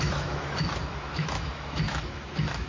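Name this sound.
floor jack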